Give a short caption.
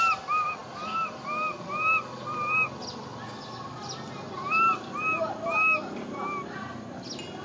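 Baby macaque giving short, arched, high-pitched coo calls in three bouts of quick repeats: an infant's contact call for its mother.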